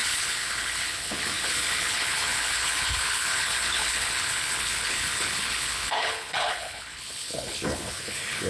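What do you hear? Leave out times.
Meat searing in oil in a cast iron skillet, sizzling steadily.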